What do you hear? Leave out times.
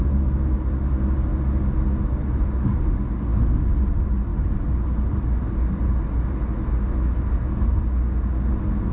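Car driving on city streets: a steady low rumble of road and engine noise.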